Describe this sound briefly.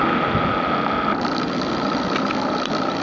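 Airbus A320's CFM56 turbofan engines heard from the ground as the airliner flies over on its landing approach and moves away: steady jet noise with a steady whining tone.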